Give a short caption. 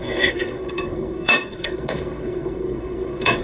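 Knife and fork clinking and scraping on a plate while cutting through a breaded chicken schnitzel: a few sharp clinks.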